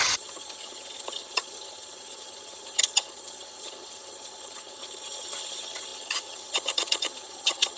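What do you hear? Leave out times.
Knife tapping on a cutting board while a pepper is cut up, in short irregular runs of sharp clicks, over the steady faint sizzle of cubed steak browning in oil in a pan.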